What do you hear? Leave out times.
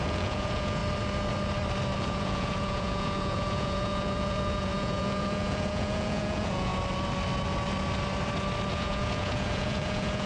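125cc single-cylinder two-stroke shifter kart engine running hard at high revs, recorded onboard.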